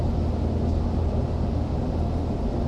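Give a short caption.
Interior running noise of a Tokyo Metro 05 series subway car: a steady low rumble of wheels and traction equipment as the train rolls slowly into a station platform.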